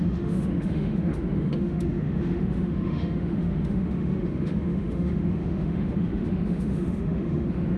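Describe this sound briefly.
Inside the cabin of an Airbus A320 taxiing on its engines: a steady low engine rumble with a held hum, without breaks, and faint passenger voices underneath.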